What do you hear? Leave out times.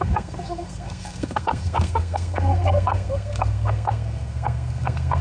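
Bantam chickens clucking softly as they peck at scrambled eggs on a paper plate, their beaks tapping quick, irregular ticks.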